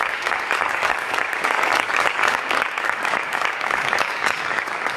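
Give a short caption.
Audience applauding, with single sharp claps standing out from the clapping.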